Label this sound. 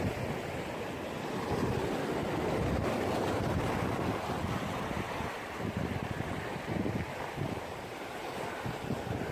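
sea waves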